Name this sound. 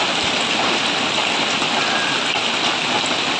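rain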